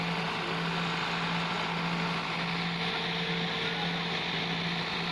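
Fiat 640 tractor's diesel engine running steadily with an even, unchanging hum.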